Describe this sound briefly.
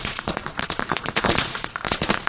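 World Class Fireworks Frog Prince fountain firework burning. It starts with a spurt of sparks and a hiss.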